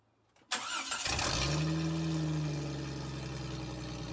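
A Jeep Cherokee XJ's engine is started and catches about a second in, then runs loudly at idle. The exhaust pipe is cut open ahead of the muffler, so the exhaust comes straight out of the open pipe with no muffling.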